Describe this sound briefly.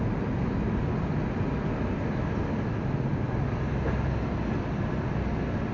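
A steady low rumble with a rushing hiss from the AIDAblu cruise ship's machinery as the ship moves slowly in to berth.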